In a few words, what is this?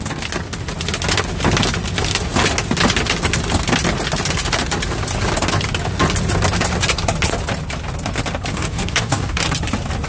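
hail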